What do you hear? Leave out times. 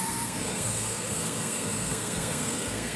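Turbine engine of a large radio-controlled EC135 scale helicopter running with its rotors turning.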